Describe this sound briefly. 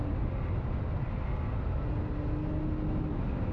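Can-Am Maverick X3 UTV engine driving a trail, its pitch rising and falling with the throttle.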